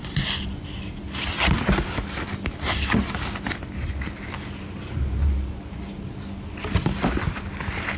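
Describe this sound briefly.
Postcards being leafed through by hand.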